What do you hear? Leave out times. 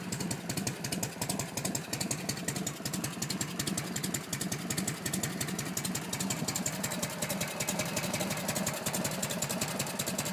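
1972 Harley-Davidson Shovelhead V-twin motorcycle engine idling with an even, steady beat.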